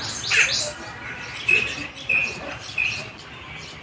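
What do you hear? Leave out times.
Small birds chirping: a few quick falling chirps.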